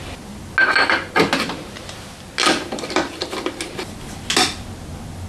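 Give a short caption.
Irregular metallic clinks and knocks as a Race Face crank arm is fitted onto an ISIS bottom bracket spindle and its crank bolt is turned with a hand tool.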